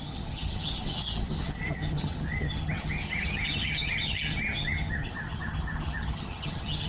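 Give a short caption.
Songbirds singing: several songs of quick repeated notes, one after another, some of them high and thin.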